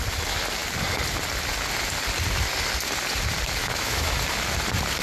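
Steady rain falling, with a few scattered sharp ticks of drops landing close by.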